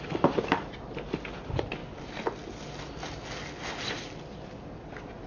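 Handling of a small cardboard retail box as its lid is opened and the TV box inside is lifted out: scattered light clicks, taps and brief rustles of cardboard, thinning out near the end.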